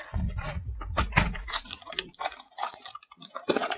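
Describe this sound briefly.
A paperboard Pocky snack box being opened by hand: irregular clicks, scrapes and rustles of cardboard as the tab is pulled and the flap torn open.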